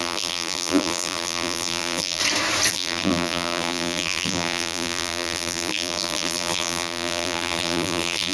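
Kitchen tap running over a salt-cured salmon fillet held under the stream, water splashing off the fish and hands into a stainless steel sink as the leftover salt is rinsed off. Steady running water with irregular louder splashes as the fillet is turned.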